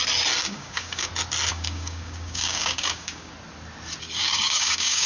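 Freshly stropped Spyderco Pacific Salt folding knife slicing through a glossy paper flyer in a paper-cutting sharpness test. It makes three hissing slicing passes, the last near the end the loudest. The edge cuts the paper cleanly.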